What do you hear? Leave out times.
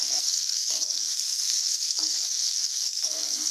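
Nendran banana slices sizzling in ghee in a non-stick frying pan, a steady high hiss.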